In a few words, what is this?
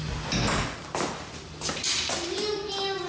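child voice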